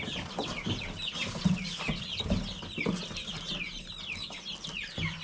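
Chickens clucking, the short low calls coming every second or so, over a dense chorus of high, quick, falling chirps.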